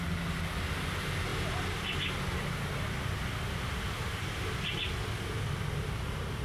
Hsiao Liouciou Island - Birds and waves
Sound of the waves, Birds singing, Tourists
Zoom H2n MS +XY
Liuqiu Township, Pingtung County, Taiwan, 1 November 2014, 10:41